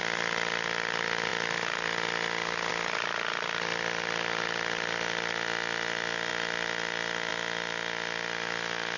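Kango-type electric hammer drill running steadily at full speed. Its hammer action drives a wooden stake against a plywood board on moulds of wet sand-and-white-cement mix, vibrating the air bubbles and fines to the surface. Its pitch drops near the end as it slows.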